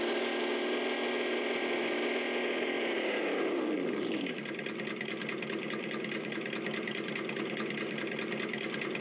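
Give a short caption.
Simulated truck engine sound from the RC truck's ESS Dual+ sound module, played through its onboard speaker. It holds a steady driving note.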